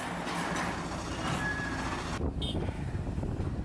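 Diesel engine of a long-reach hydraulic excavator running with a steady low rumble as it digs and dumps sandy earth. The hiss above the rumble drops away about halfway through.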